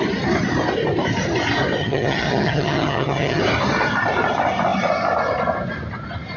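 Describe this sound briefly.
A Pakistan Railways goods train of covered box wagons rolls past close by, its wheels clattering over the rails.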